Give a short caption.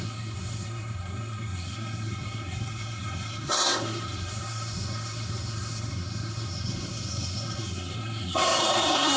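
Union Pacific diesel freight locomotives sounding their air horn at a grade crossing.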